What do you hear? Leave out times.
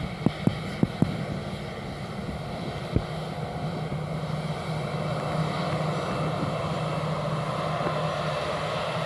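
Twin-engine jet airliner's engines running as it moves along the runway: a steady whine and rumble that grows slowly louder.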